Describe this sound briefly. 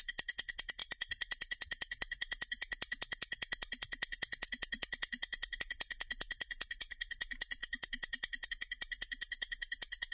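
Mechanical stopwatch ticking.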